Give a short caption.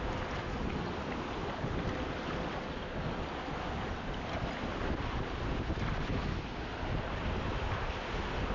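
Water rushing along a raft slide, with wind buffeting the microphone in a steady loud rumble.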